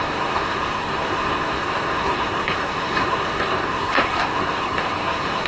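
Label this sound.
rifle parts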